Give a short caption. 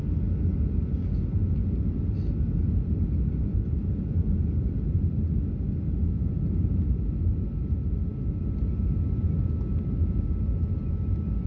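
Jet airliner cabin noise heard from a window seat during descent: a steady deep rumble of the engines and rushing air, with a faint steady high whine over it.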